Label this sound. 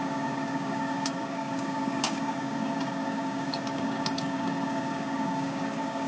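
drill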